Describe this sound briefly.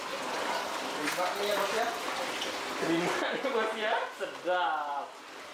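Men talking over a steady rush of running water from aquarium tanks.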